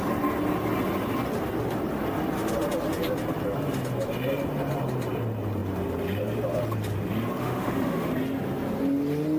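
Police cruiser's engine and tyre noise heard from inside the car at highway speed, the engine note drifting up and down with speed and rising near the end.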